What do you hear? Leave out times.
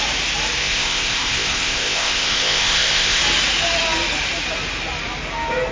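Reading & Northern 425's steam-hauled passenger train rolling along, heard from the coach.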